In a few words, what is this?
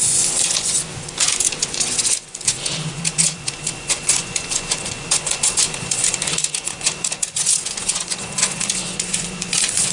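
paper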